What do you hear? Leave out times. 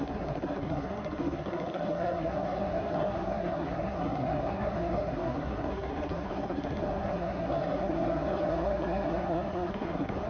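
Suzuki Birdie 50 (FR50) moped's single-cylinder two-stroke engine and exhaust while riding.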